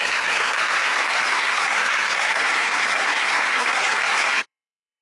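A crowd applauding with steady, dense clapping that cuts off abruptly near the end.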